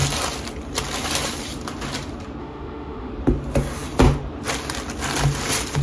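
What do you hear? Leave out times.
Plastic courier mailer bags crinkling and being cut and torn open with scissors, with several sharp knocks as the parcels and books inside are handled on a table.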